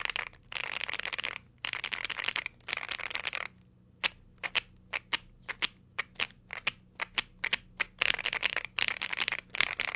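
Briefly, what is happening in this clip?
Typing on a Yunzii AL75 mechanical keyboard in stock form: factory-lubed Yunzii Cocoa Cream V2 linear switches under double-shot PBT keycaps, on a gasket-mounted polycarbonate plate.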